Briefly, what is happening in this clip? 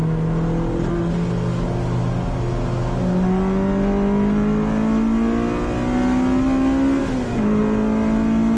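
Honda Civic race car's B-series VTEC four-cylinder heard from inside the cabin at full throttle.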